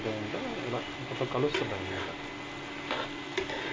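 Sliced bitter gourd frying in a steel pan, stirred with a metal slotted spoon: a steady sizzle under the scrape of the spoon through the vegetables, with a few sharp clinks of the spoon against the pan.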